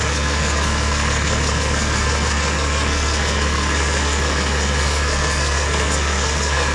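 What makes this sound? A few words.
engine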